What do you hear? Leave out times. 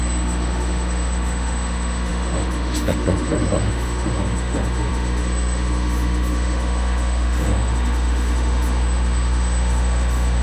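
Steady electrical mains hum with a stack of even overtones, at a low, unchanging level.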